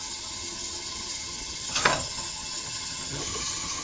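Steady sizzle of chicken pieces frying in oil in a lidded frying pan, with one short click about one and a half seconds in.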